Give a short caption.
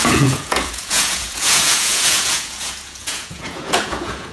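Plastic bag wrapping crinkling and cardboard packaging rustling as the parts of a boxed laminator are handled, with a few light knocks.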